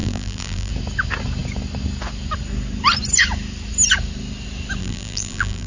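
Macaque squeaking: a cluster of short, high, rising squeals about halfway through and another about a second later, over a steady low hum.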